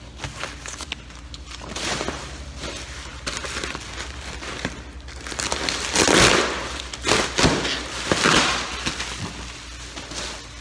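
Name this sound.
packing material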